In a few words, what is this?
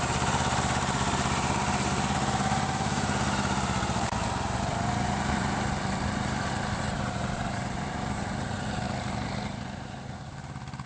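tractor engine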